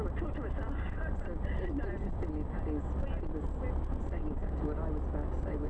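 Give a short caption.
Steady low road and engine rumble inside the cab of a 2012 Ford Transit van cruising at motorway speed.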